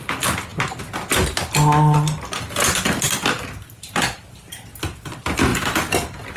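Irregular light clicks and taps, several a second, of small hard things being handled or keys being pressed, with a short hummed tone about one and a half seconds in.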